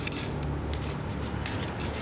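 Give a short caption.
Small spreader scraping and smearing body filler mixed with hardener on a metal mixing plate, in quick irregular strokes, over a low steady background rumble.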